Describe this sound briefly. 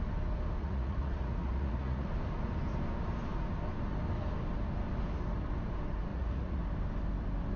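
Volvo B7TL double-decker bus's 7-litre six-cylinder diesel and drivetrain running steadily under way, heard from inside the bus.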